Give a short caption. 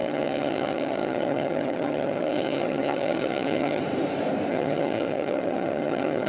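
Steady running noise of a Rock Island diesel-hauled freight train with trailer-on-flatcar cars rolling slowly past, with a constant hum underneath.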